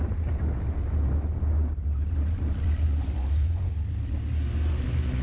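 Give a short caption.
Wind buffeting the microphone on an ultralight trike's wing during its approach and landing roll on grass.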